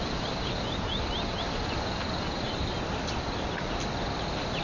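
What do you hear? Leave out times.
Rural hillside ambience.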